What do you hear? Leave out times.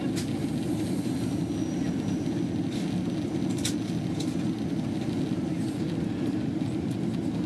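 Steady cabin roar of a Boeing 777 in flight, the engine and airflow noise heard from a window seat, with a few faint clicks over it.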